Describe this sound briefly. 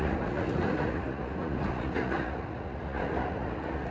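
JR Kawagoe Line electric commuter train running through a tunnel into an underground station: a steady rumble of wheels on rail with occasional clacks over the rail joints, easing off gradually as the train slows for the platform.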